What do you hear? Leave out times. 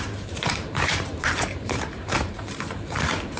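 A deck of oracle cards being shuffled by hand.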